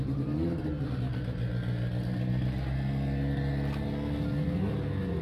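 Many car engines revving together at once, held at high revs with their pitch rising and falling: a crowd rev-up of show cars.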